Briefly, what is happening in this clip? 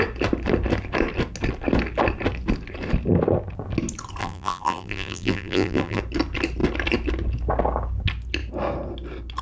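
Close-miked chewing of a cheesy mozzarella corn dog: wet, sticky mouth clicks and squishes.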